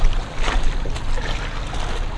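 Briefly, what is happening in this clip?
Wind rumbling on the microphone over water lapping and sloshing, with a few irregular splashes.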